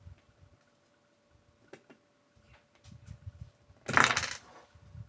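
Small plastic LEGO bricks clicking and shuffling as pieces are handled and pressed together, with a short louder noisy burst about four seconds in.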